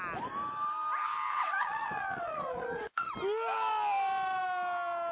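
Riders screaming on a swinging pirate ship ride, with several voices overlapping in long held screams that slide down in pitch as the ship swings. The sound drops out for an instant just past halfway.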